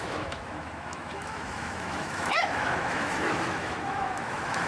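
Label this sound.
dog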